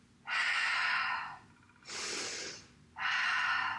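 A woman breathing deeply and audibly, in and out: three long breaths of about a second each, the middle one softer than the other two.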